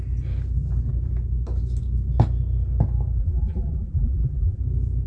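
Small metal tools clicking against a 1977 Corvette dash clock as its hands are pulled off: four light clicks between about one and a half and three seconds in, the loudest near two and a half seconds, over a steady low hum.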